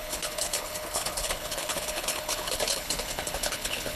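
Tin snips cutting out a round hole in a grill's porcelain-coated sheet-steel bottom: an irregular run of sharp metal clicks, several a second. A faint steady hum runs underneath.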